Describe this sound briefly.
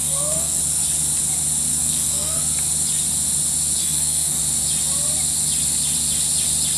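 Tropical rainforest ambience: a steady high-pitched insect drone.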